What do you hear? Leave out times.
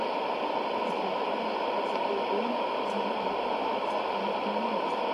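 Shortwave AM reception on a Sony ICF-2001D receiver at 6100 kHz: steady static hiss with a steady whistle-like tone and a weak signal buried in the noise.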